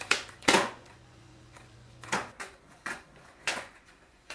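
Skateboard clacking on a concrete floor as flip tricks are tried: a run of sharp knocks from the tail popping and the wooden deck and wheels hitting the ground, the loudest about a second in.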